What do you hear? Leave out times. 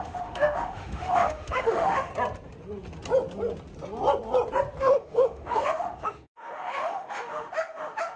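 A crowd of dogs barking and yipping together, many calls overlapping, with two abrupt breaks in the background sound.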